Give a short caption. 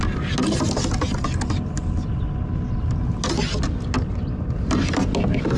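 Hobie kayak's MirageDrive pedal drive being pedaled: irregular mechanical clicks and creaks, with a few short bursts of rushing noise.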